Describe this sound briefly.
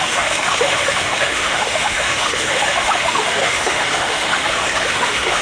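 A thin stream of water from a small pipe trickling and splashing onto toy tractors and into a muddy puddle.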